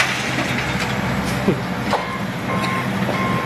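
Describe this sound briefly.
Heavy diesel scrap-yard machinery running with a steady low hum.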